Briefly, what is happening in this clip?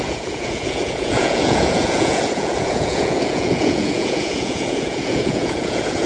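Sea waves breaking and washing over a rocky shingle shore, with wind buffeting the microphone.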